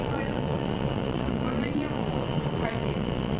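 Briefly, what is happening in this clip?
Cabin noise of a KAMAZ-6282 electric bus under way: a steady rush of road and tyre noise with the faint whine of its electric drive.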